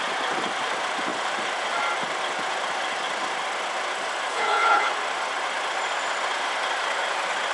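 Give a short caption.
Mechanical railroad crossing bells ringing steadily at an activated grade crossing. An approaching passenger train sounds two short horn blasts.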